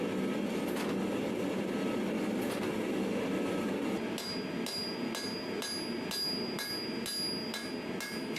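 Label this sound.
hammer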